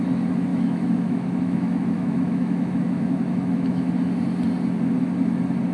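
Steady low hum over a light hiss, unchanging throughout, with no distinct events.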